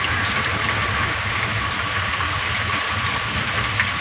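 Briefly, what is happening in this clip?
Heavy rain falling steadily on tree foliage and a paved yard, an even hiss.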